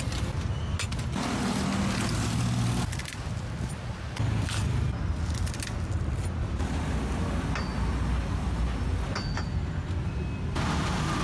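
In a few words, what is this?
traffic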